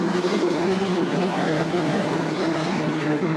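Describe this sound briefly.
Race car engines running flat out around an oval track: a loud, steady, multi-engine drone that swells a few times as cars pass close by.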